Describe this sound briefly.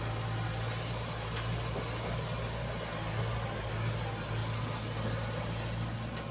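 JCB 3DX backhoe loader's diesel engine running steadily, heard from inside the cab as the machine drives.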